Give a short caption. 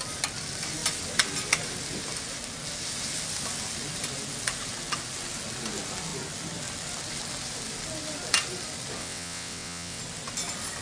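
Diced A5 Wagyu beef trimmings frying on a hot steel teppanyaki griddle, a steady sizzle, with metal spatulas clicking and scraping against the plate every so often as the meat is stirred.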